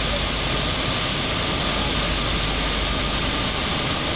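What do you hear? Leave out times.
Sunflower seed hulling machine running.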